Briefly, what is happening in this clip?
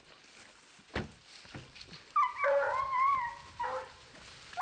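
Hunting hounds baying on a bear, in six separate bouts of bawling barks and howls with short pauses between them.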